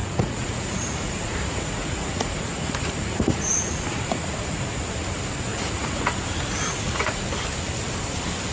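A fork clicking and scraping against a plastic bowl as food is pushed out of it, with two sharp knocks close together about a third of the way in. A few lighter ticks of utensils follow later, over a steady hiss.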